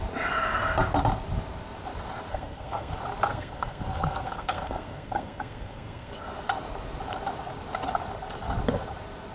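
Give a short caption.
Handling noise as a camera and a drone ground-station controller are moved about: scattered small clicks and rustles.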